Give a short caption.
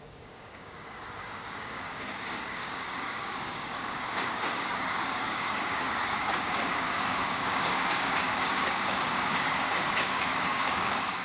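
A train moving through a station.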